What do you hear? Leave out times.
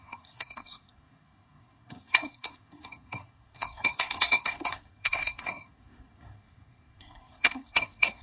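Metal balloon whisk beating a thick mixture in a glass bowl.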